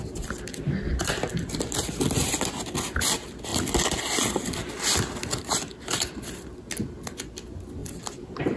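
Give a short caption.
Paper and clear plastic wrap being handled while a handmade cardstock box is opened and emptied. Irregular rustling and crinkling, with light taps and clicks of card.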